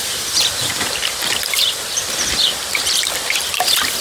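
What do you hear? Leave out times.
Water splashing and dripping in a plastic basin as cauliflower pieces are washed and handled in it: small irregular splashes and drips.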